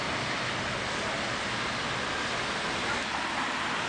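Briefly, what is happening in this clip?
Scania K410iB coach's rear-mounted 13-litre straight-six diesel idling with a steady low hum.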